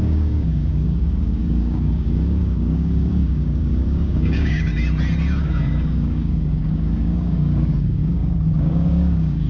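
Polaris RZR side-by-side engine running at crawling speed, its pitch rising and falling as the throttle is fed on and off over rocks. About halfway through, a brief higher-pitched noise rises over it.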